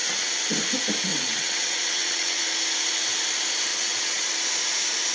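Cordless drill running steadily at speed, spinning an engine valve by its stem while a green abrasive pad is held against it, scrubbing carbon deposits off the valve: a continuous whir with a hiss from the pad.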